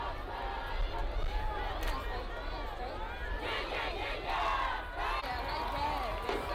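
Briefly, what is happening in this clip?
Stadium crowd in the bleachers yelling and cheering, many voices shouting over one another.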